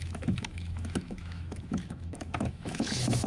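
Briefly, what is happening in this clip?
Small irregular clicks and knocks of a kayak angler handling a small mackerel hooked on a metal lure, over a low steady hum.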